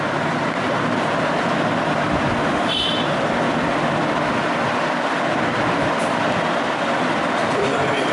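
Steady rushing background noise, like road traffic, with a brief short high tone about three seconds in.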